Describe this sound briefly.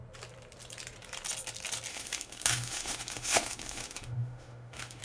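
Foil wrappers of Bowman Draft Jumbo baseball card packs being torn open and crinkled by hand: an irregular run of rustling crinkles with scattered sharp clicks.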